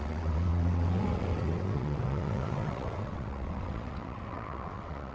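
A motor vehicle going by on the street: its low engine hum swells about half a second in and fades away over the next couple of seconds, over steady traffic noise.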